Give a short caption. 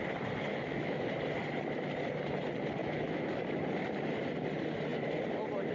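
Steady rush of wind buffeting the microphone and water spraying around a towable tube being pulled at speed over the water.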